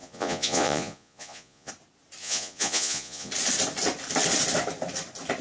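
Wrapping rustling and crinkling as hands unpack a small gift box, with a short lull a little after half a second in, then continuous crinkling to the end.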